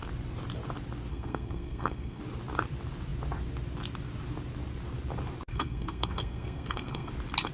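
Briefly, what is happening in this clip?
Close-miked chewing and crunching of an Oreo-topped chocolate donut.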